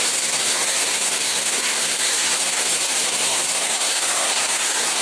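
Shallow rocky forest stream rushing over a small cascade: a steady hiss of running water.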